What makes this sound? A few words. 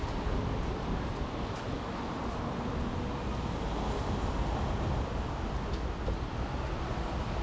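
traffic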